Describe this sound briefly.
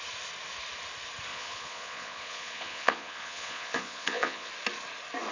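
Sliced onions sizzling as they fry in a metal pan, with the clicks and scrapes of a spoon stirring.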